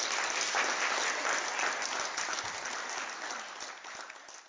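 Audience applauding, a dense patter of many hands clapping that gradually dies down toward the end and cuts off abruptly.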